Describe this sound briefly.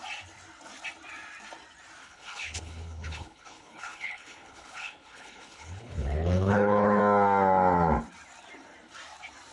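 Cattle mooing.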